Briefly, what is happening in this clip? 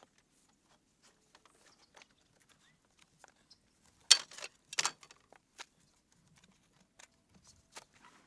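Scattered small clicks, creaks and rustles of bamboo slats being lashed by hand with rope and vine.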